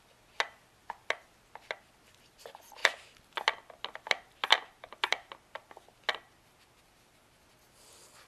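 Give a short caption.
Shiba Inu working a wooden Dog Brick treat puzzle: irregular bursts of quick scratches, clicks and scrapes as claws and nose knock and push the black plastic lids on the board, with short pauses between bursts.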